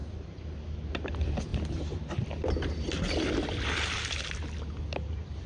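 A fishing magnet on a rope is thrown and splashes into the river about three and a half seconds in, after a few sharp knocks and clinks as it swings on its carabiner. A steady low rumble runs underneath.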